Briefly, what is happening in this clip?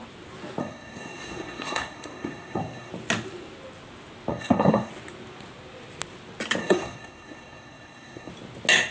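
Steel spoon stirring chopped raw mango and spice powder in a stainless steel bowl: irregular scrapes and clinks of metal against the bowl's side, a few sharper strikes standing out.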